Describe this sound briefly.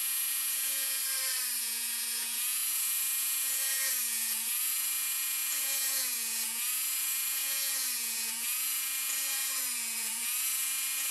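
Minicraft mini hand drill with a 1 mm tungsten carbide bit, switched on and running at a steady whine.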